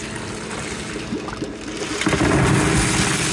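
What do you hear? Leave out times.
Wet tumbling media and soapy water dumped out of a rotary tumbler barrel into a plastic bucket in a sink.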